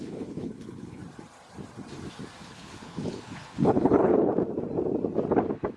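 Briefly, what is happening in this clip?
Wind blowing across the microphone in gusts.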